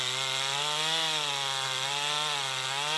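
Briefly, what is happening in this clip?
Chainsaw running at high revs while cutting through a tree trunk, its pitch wavering up and down as the chain loads and unloads in the wood.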